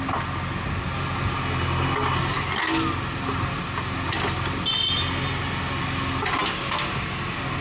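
JCB 3DX backhoe loader's diesel engine running steadily while the backhoe arm works, with a number of short knocks and clanks from the arm and bucket scattered through.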